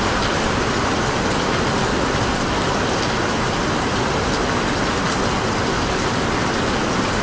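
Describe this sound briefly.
Steady rain falling, an even hiss with scattered faint drop ticks.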